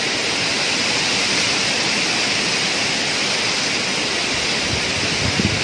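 Steady outdoor hiss that fades in at the start and holds evenly, with a few soft low thumps near the end.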